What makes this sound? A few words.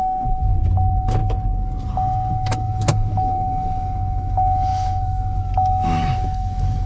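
car engine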